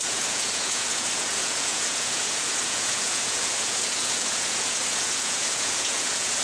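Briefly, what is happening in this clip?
Steady rain shower: an even hiss of falling rain with a few scattered sharper drop hits.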